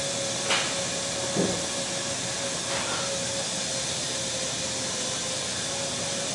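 Steady workshop background noise: an even hiss with a thin steady whine, with a couple of faint clicks.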